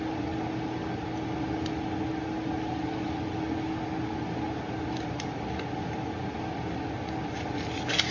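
Plastic bacon package crinkling in short bursts as it is pulled at by hand, mostly near the end, over a steady low hum with a constant tone.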